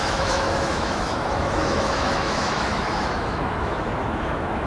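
Electric ducted fan of a Freewing F-86 Sabre RC jet whining in flight overhead, the high whine fading away over the first few seconds and leaving a steady low rush.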